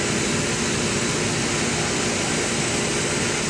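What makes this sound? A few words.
machine hum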